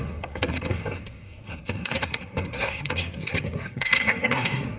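Irregular scraping and clicking of hands working at an engine mount's rubber bushing, dislodging a small stone wedged in it.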